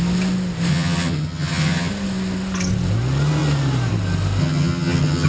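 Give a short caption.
Off-road 4x4's engine revving up and down over and over while rock crawling.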